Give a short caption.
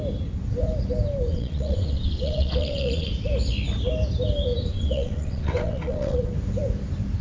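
A dove cooing over and over in short hooked notes.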